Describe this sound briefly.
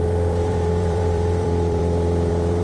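Cessna Skyhawk's piston engine and propeller running steadily during the climb after takeoff, heard inside the cockpit.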